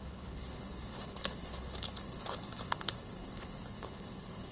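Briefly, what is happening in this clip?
Scattered sharp clicks and taps of fingertips and fingernails on an Irix lens's metal rear mount and rear filter holder while a gelatin ND filter is pressed into place, over a steady faint hiss.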